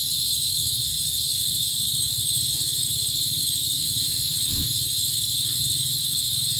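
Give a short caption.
Insect chorus of crickets and cicadas.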